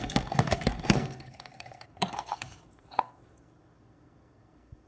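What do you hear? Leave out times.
Pump-action salad spinner whirring and rattling as its basket spins.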